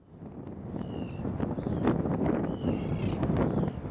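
A handful of short, high whistled bird calls over a low wind rumble, with a few faint clicks.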